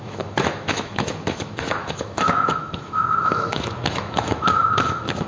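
A deck of tarot cards being shuffled by hand: a run of light, irregular card clicks and taps. From about halfway, a short call sounds three times in the background, each about half a second long.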